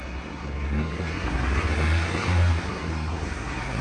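Car engine and cabin rumble heard from inside the vehicle's cargo area: a low, steady rumble that swells about a second in.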